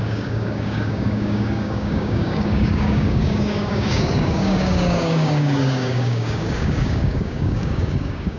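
A KAI KT-1B Woongbi's single turboprop engine and propeller droning overhead. From about four and a half seconds in, its pitch slides steadily downward.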